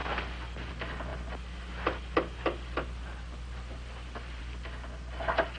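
Footsteps on a hard floor, four sharp steps in quick succession about one and a half seconds in, then a short cluster of light knocks near the end as objects on a cabinet top are handled, over a steady low hum.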